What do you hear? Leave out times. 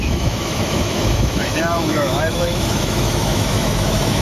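Ford 289 V8 engine of a 1967 Mustang idling steadily at about 700 RPM, running on freshly set ignition timing after a distributor recurve.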